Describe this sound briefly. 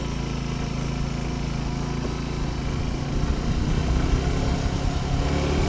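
Suzuki Gixxer 250's single-cylinder engine running under way.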